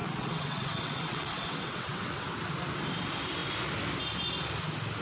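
Steady road-traffic noise with a motor vehicle's engine running close by; its low hum drops in pitch near the end.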